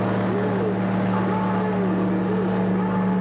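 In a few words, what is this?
machine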